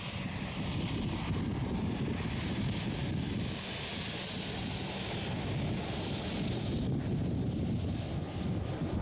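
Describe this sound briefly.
Aircraft engines running loud and steady.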